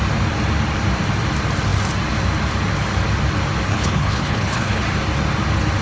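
Steady low rumble of a commercial kitchen's ventilation, with a few faint crinkles from plastic wrap being handled around a sushi roll.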